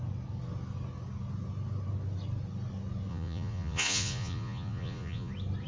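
A steady low hum, with one sharp crack about four seconds in followed by a few faint high chirps.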